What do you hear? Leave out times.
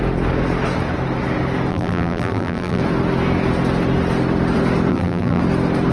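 Rotating drum of a paint drying line running.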